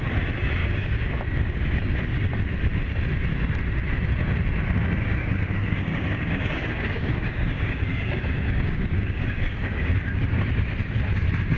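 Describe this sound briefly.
Double-stack container cars of a freight train rolling past close by: a loud, steady rumble of steel wheels on the rails with occasional clicks over rail joints.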